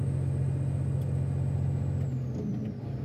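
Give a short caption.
Steady low drone of a semi truck's diesel engine and road noise, heard from inside the cab while cruising on the highway.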